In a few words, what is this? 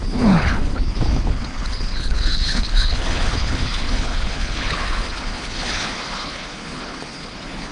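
wind and water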